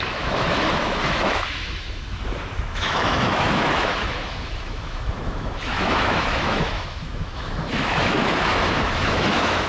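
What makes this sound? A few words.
waves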